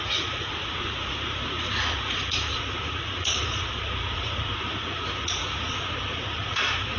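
Short sharp clinks of stainless steel tableware as idlis are served onto a steel partitioned plate: five light knocks spread out, the loudest near the end, over a steady low hum.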